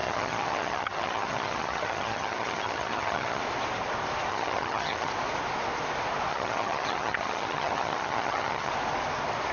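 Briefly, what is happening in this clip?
A steady, even hiss, with a few faint, brief high bird chirps over it.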